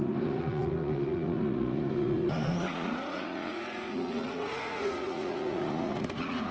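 Drag cars' engines at full throttle, their pitch climbing and holding; about two seconds in, a new run starts, with engines rising in pitch off the line and dropping once at a gear change.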